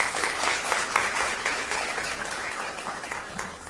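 Audience applauding, fading away over the last second, with a brief thump right at the end.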